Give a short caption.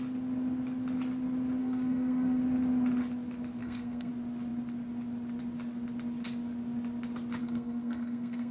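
A dog gnawing a rawhide bone.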